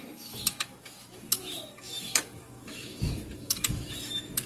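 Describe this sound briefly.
Hand tools clicking and clinking against metal engine parts during unbolting.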